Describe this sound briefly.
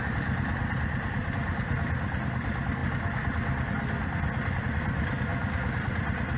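Small engine of a portable water-well drilling rig running steadily while it drills.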